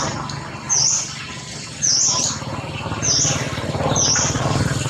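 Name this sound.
bird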